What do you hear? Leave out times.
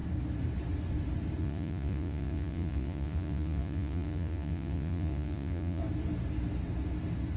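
Steady low rumble and hum of running machinery, unchanging in level and pitch.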